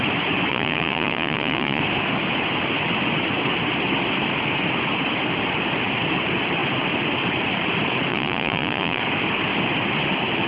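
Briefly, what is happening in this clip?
Fast-flowing river running over rocks: a steady, even rush of water with no breaks.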